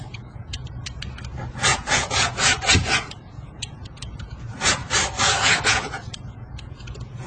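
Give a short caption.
Utility knife blade slicing into a cone of wound thread: quick scratchy cutting strokes in four bursts, the first the longest, with short pauses between.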